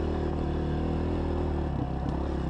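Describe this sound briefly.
Honda 230 single-cylinder four-stroke dirt bike engine running under way, its pitch rising and falling as the throttle is worked and the gears change, with rattling from the bike over rough trail.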